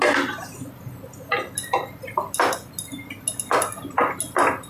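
Cooking spoon knocking and scraping against a wok as the bitter gourd curry is stirred: a string of light, sharp clinks spread over a few seconds.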